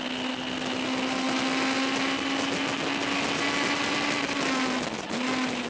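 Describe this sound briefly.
Legends race car's Yamaha motorcycle engine at racing speed, heard from inside the cockpit: revving up through the gears with several quick upshifts, holding a long steady note flat out.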